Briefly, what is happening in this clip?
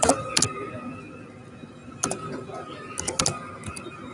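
Irregular clicking and tapping on a laptop keyboard, a few taps much louder than the rest, picked up close by the computer's own microphone.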